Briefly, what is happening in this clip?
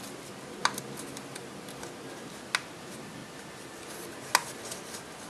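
Copper tissue foil being folded and pinched into shape by hand: faint rustling.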